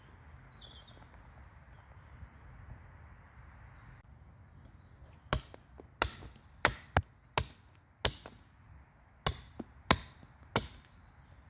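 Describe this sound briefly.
Axe chopping a wooden bowl blank held upright on a chopping stump, shaping and thinning the carving.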